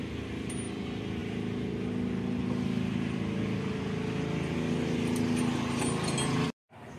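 An engine running steadily at an even pitch, getting slightly louder, with a few light metallic clinks. The sound cuts off abruptly near the end.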